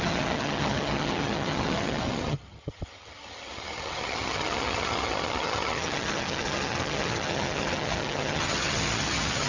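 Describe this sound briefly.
Moul Falls waterfall roaring with a loud, steady rush of falling water.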